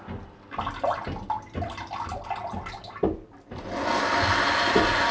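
Brookpad Splashlet 1300RB bidet seat starting its wash cycle: a few seconds of small clicks and brief whirs as the nozzle wand extends, then about four seconds in a steady hiss as the water jet sprays against cling film stretched over the bowl.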